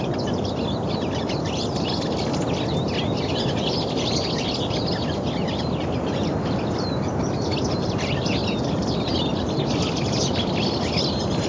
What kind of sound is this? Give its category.
Soundscapes > Nature